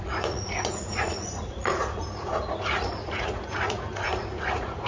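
Wooden spatula stirring a thick, wet mash of banana and jaggery in a nonstick kadai: repeated squelching scrapes, about two strokes a second. A sharper knock comes about two seconds in as the spatula hits the pan.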